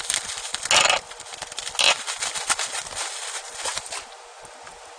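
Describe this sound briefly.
Plastic wrapping and bubble wrap crinkling and crackling in the hands as a fingerboard is unwrapped.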